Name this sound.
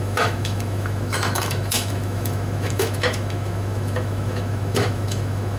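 RAM stick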